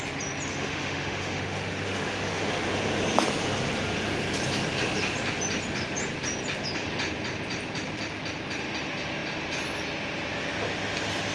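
A low, steady mechanical rumble with a faint engine-like hum. It swells over the first three to four seconds and then slowly fades, like a heavy vehicle passing. A single sharp click comes about three and a half seconds in.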